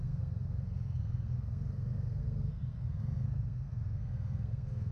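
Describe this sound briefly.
Motor scooter riding slowly through stop-and-go traffic, heard from the rider's seat: a steady low rumble of its engine and road noise, with surrounding traffic.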